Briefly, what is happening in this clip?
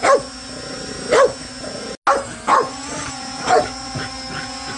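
Small dog barking repeatedly in short, sharp clusters of two to five barks at a small quadcopter drone. The drone's propellers hum steadily underneath.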